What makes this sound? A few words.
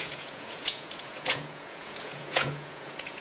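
slime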